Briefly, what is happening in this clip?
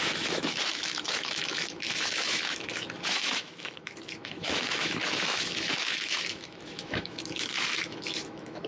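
Plastic packaging, a poly mailer and a clear plastic bag, crinkling and rustling as it is handled by hand, in irregular spells that come and go.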